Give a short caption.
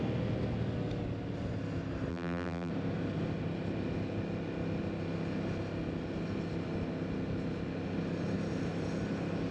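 Yamaha MT-07's parallel-twin engine breathing through a full exhaust, ridden on the road: the note rises and falls with throttle.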